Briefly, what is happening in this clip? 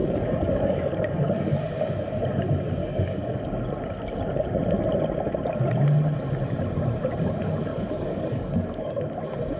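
Muffled underwater noise heard through a diving camera's housing: a dense low rumble of water.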